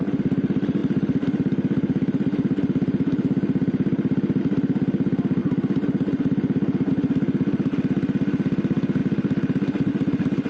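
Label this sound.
kart engine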